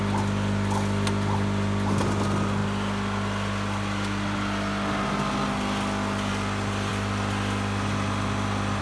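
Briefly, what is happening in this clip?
Duplo DC-F1 paper folder with its DC-445 card creaser running with a steady hum.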